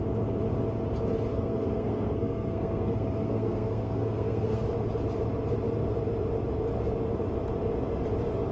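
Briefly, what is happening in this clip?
Aircraft cabin noise in flight: a steady engine hum with a few constant tones over a loud rush of air, unchanging throughout.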